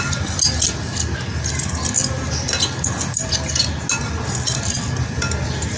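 Metal spoon stirring milk in a glass bowl, tapping and clinking against the glass at irregular moments.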